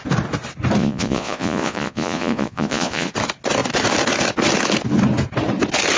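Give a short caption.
Close-up handling sounds: white plastic drawer dividers clicking and scraping as they are fitted into a metal drawer, and plastic snack and tea packets crinkling as they are set into the compartments, in a dense run of sharp clicks with thicker stretches of crinkling.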